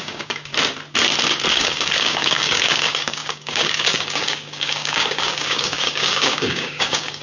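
Crinkly snack bag of jalapeno pork crunch being opened and handled: a couple of short rustles, then continuous crackling and crinkling of the packet from about half a second in.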